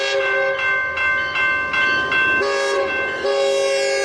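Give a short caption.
Grade-crossing warning bells ringing steadily while a Metrolink cab car's horn sounds for the crossing in two long blasts.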